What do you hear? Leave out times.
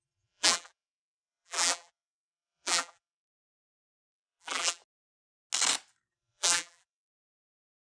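Hook-and-loop (Velcro) straps ripped off a wide hook-and-loop strap.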